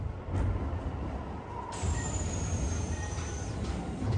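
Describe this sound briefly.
Keisei Main Line train noise at a station stop.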